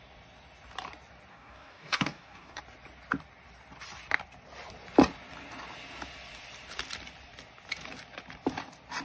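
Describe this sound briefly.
Hands handling a frosted plastic ring binder and its clear plastic sleeve pages.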